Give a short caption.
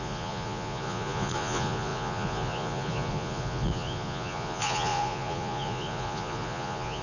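A kicker's foot strikes a football off a kicking tee.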